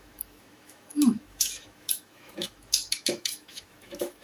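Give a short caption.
Eating bacon and rice by hand from a metal tray.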